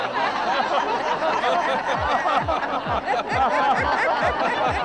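A crowd of men and women laughing loudly together, many voices overlapping in hearty group laughter.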